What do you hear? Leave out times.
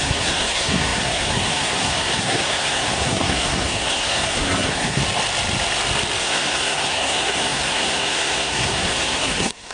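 Nissan VQ35DE 3.5-litre V6 of a 2003 Maxima idling steadily, heard from over the open engine bay.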